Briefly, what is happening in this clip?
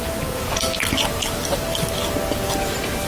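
Biting and chewing a crispy Korean fried chicken drumstick close to the microphone.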